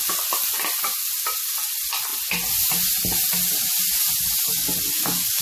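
Chopped onions sizzling in hot oil in a frying pan, stirred with a wooden spoon that knocks and scrapes against the pan.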